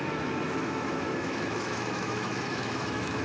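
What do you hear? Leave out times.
Groundpounder modified race car engine running at a steady pace-lap speed behind the pace car, heard close up from a bumper-mounted camera with wind rush.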